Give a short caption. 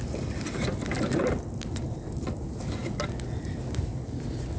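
Wood campfire crackling, with scattered sharp pops over a low steady rumble.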